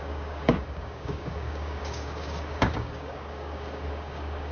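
Two sharp knocks about two seconds apart as a cordless impact driver and a band-clamped wooden ring are handled and set down on a workbench, over a steady low hum.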